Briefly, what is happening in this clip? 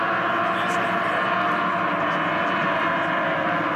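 Outboard engines of SST 60 tunnel-hull race boats running flat out, a steady drone made of several pitches layered together.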